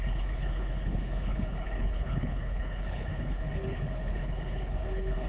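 Wheel loader's diesel engine running steadily. A faint steady whine joins in about midway.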